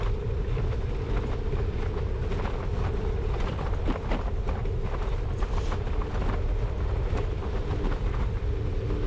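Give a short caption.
Bicycle riding along a tarmac path, heard from a bike-mounted camera: wind buffeting the microphone and tyre rumble under a steady hum. Occasional short clicks and knocks come through as the bike rolls over bumps.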